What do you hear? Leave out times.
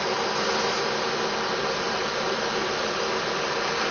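Airbrush spraying thinned acrylic paint, a steady hiss of air over a constant motor-like hum.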